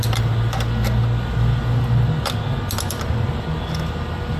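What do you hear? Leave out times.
Irregular light clicks and taps of parts being handled and fitted together, over a low hum.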